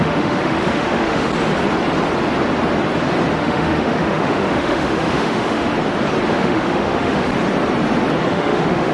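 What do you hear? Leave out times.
Steady, loud rush of wind and churning sea water between two ships under way side by side, with a low hum underneath.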